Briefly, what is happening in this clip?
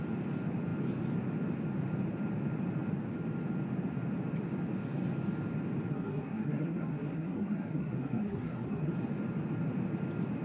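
Boeing 787-8 cabin noise in flight: a loud, steady rushing hum of airflow and engines, with a faint steady whine above it.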